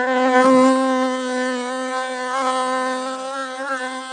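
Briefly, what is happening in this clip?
Honeybee buzzing: a steady, slightly wavering hum, broken by several short, abrupt gaps.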